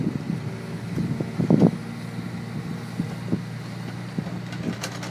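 Hyundai R220LC-9A long-reach excavator's diesel engine running steadily under load as the long boom lowers the bucket to the ground. A burst of louder knocks comes about one and a half seconds in.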